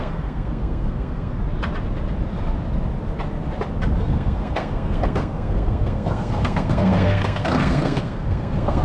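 Wind and road rumble from a moving bicycle, with scattered sharp clicks and rattles and a louder hissing stretch about two-thirds of the way through.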